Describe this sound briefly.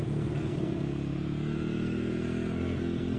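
A 1974 Honda CT70 mini bike with a YX 140cc single-cylinder four-stroke engine pulls away under power.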